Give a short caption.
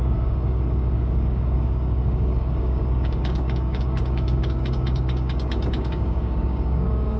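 Volvo EWR150E wheeled excavator's diesel engine running steadily while the machine's hydraulics press a tight end cap onto a stormwater pipe.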